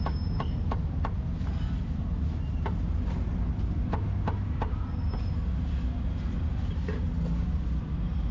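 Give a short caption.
Meat cleaver chopping roast pork on a round wooden chopping board: runs of quick, sharp knocks with short pauses between them, over a loud, steady low rumble.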